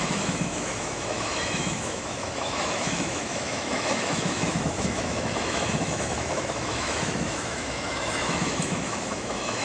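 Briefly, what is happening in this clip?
Slow intermodal freight train of trailers on flatcars rolling past, its steel wheels clicking over the rail joints in a regular repeating rhythm over a steady rumble.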